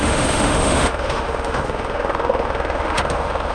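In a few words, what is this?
helicopter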